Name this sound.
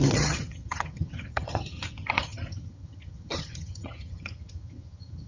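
footsteps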